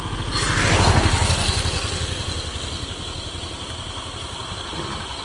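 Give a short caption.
A motor vehicle passing on the road.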